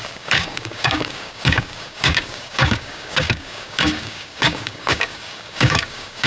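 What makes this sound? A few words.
wood chopping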